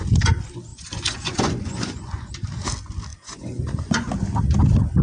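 Irregular rustles and light knocks as chickens are handled out of a cardboard box: a bird's wings flapping and the cardboard being scraped and shifted as hands reach in.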